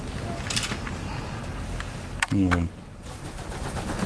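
Pigeons shuffling in a wooden loft, with a few faint clicks and a click about two and a half seconds in, followed by a short low hum-like sound.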